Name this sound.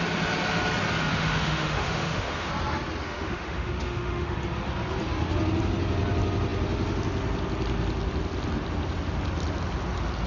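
fire truck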